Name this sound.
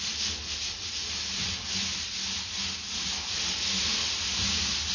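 paint roller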